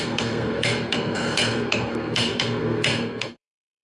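Small hand ratchet with a 3 mm hex bit clicking in about ten sharp, unevenly spaced clicks as the water pump bolts are tightened. The sound cuts off abruptly about three and a half seconds in.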